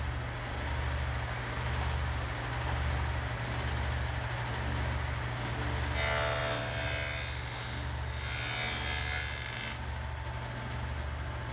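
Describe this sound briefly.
Table saw cutting a rabbet in a plywood panel.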